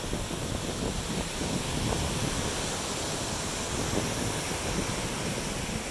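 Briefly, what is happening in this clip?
Wind buffeting the microphone.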